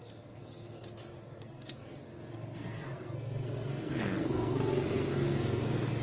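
A few light clicks of the grafting shears being handled in the first couple of seconds. Then a motor vehicle's engine swells up, is loudest around the middle, and slowly fades as it passes.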